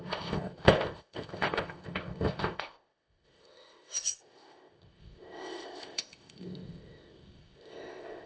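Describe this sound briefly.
Metal-on-metal handling of a mixer tap and its braided steel supply hoses being pulled up through a stainless steel sink deck: irregular clicks, knocks and scraping rubs.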